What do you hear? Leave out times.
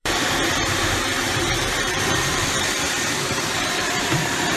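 iRobot Roomba robot vacuum running.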